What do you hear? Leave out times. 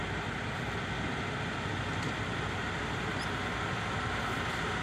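Semi truck cab while driving: steady engine and road noise.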